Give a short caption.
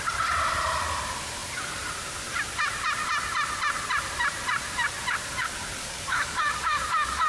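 Wild turkey calling.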